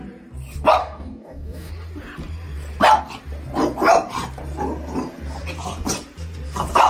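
Dog barking repeatedly: a run of sharp barks with quieter ones in between, the loudest about half a second in, around two and a half to three and a half seconds in, and near the end.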